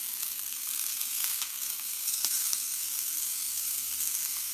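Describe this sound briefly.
Steak, sausage and vegetables sizzling in a small cast-iron skillet: a steady frying hiss.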